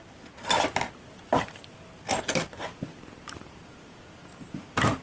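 Handling noises of a plastic figurine on a hard black plastic base and its wrapping: a string of short rustles and clicks, with one sharp click about one and a half seconds in and a longer rustle near the end.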